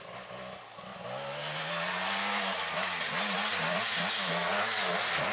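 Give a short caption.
Enduro dirt bike engine coming closer through the woods, the rider working the throttle so the pitch rises and falls again and again.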